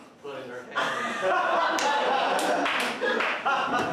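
Live audience applauding, with crowd voices mixed in, breaking out about a second in and carrying on loudly.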